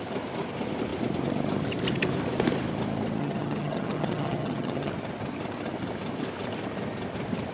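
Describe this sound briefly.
Small motorboat's engine running over a steady hiss.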